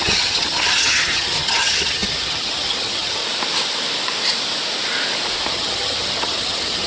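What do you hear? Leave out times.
Wind in the trees outdoors: leaves rustling in short gusts over a steady high hiss.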